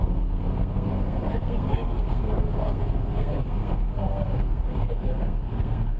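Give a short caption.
BMW Z4 M Coupe's 3.2-litre straight-six heard from inside the cabin, running under way with road and wind noise.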